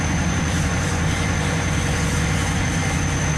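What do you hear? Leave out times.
ABG Titan 111 asphalt paver's diesel engine running steadily, a deep even hum with a thin high whine above it.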